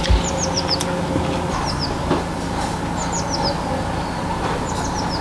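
A small garden songbird calling over and over, in groups of three or four short, high, falling chirps about every second or so. A faint steady hum runs underneath. There is a soft thump just under half a second in and a couple of sharp snips of scissors cutting rosemary.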